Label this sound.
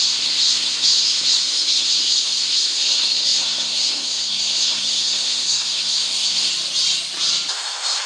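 cicada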